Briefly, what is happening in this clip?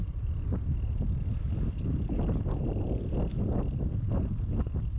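Steady wind rush buffeting the microphone of a bicycle coasting fast downhill, over road and tyre noise.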